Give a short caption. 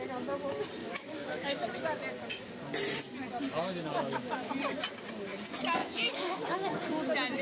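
Several people talking at once in overlapping, unclear conversation.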